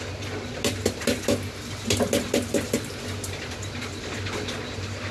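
Light clicks and taps from a plastic seasoning shaker being handled and shaken over a bowl of beaten eggs, about a dozen quick ones in the middle, over a faint steady low hum.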